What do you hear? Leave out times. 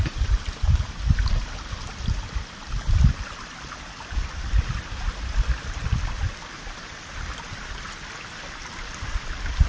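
Small stream trickling and babbling, a steady gentle rush of water.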